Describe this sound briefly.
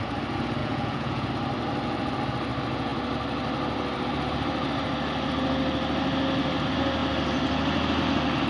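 Heavy diesel truck engines running as trucks drive past on a gravel road, a steady low engine drone that swells as the first truck passes.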